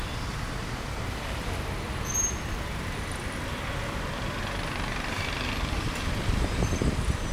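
City street traffic: a steady low rumble of passing vehicles, getting louder in the last second or so.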